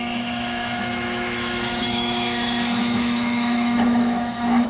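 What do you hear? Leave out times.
Metal-cutting cold saw running with a steady whining hum as its circular blade cuts through steel tube.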